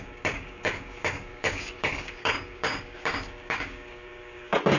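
A hammer drives a 9 mm steel rod into an undersized hole drilled in a masonry wall, with about ten even strikes at roughly two and a half a second. The strikes stop, and near the end there is a short, louder clatter.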